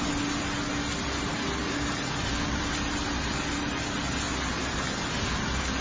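Fast floodwater rushing in a steady, unbroken torrent.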